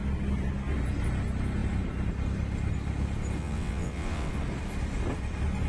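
Steady engine drone and road noise from a moving vehicle as it is driven along the road, low and continuous with no change in pace.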